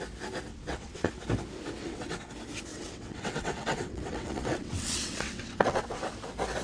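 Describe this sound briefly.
Pencil sketching on a paper pad.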